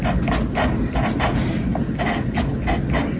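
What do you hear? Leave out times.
Pencil writing on paper.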